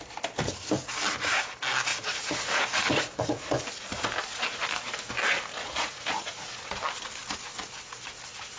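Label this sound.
spray bottle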